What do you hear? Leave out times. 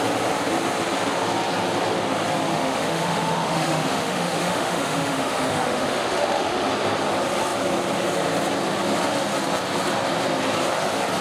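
A field of winged sprint cars racing together, their 410-cubic-inch V8 engines running hard in an unbroken, overlapping din.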